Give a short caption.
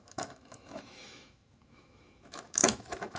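Clear plastic blister tray crinkling and clicking as small action-figure hands are prised out of it: scattered light crackles, a short lull.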